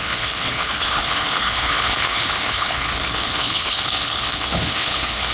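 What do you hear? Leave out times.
Cubes of cheese sizzling as they fry in a pan, with two sharp clicks of a fork against the pan as pieces are turned.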